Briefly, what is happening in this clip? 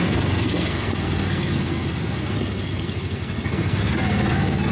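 Engine of a small vehicle heard from on board while driving along a road, with road noise.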